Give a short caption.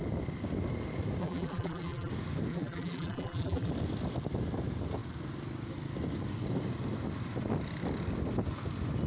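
Motorcycle engine running steadily under way in traffic, with wind buffeting the phone's microphone and the sound of passing cars and motorbikes.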